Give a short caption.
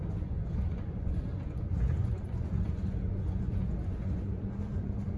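Scania K230UB single-deck bus's five-cylinder diesel engine heard from inside the cabin, pulling away from a stop and accelerating.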